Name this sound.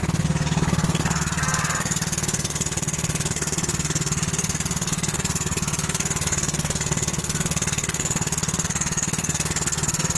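boat engine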